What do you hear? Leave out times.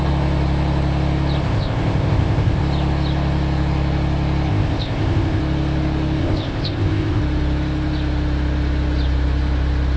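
Kia Stinger GT2's 3.3-litre twin-turbo V6 just after a cold start.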